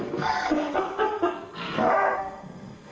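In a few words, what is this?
dog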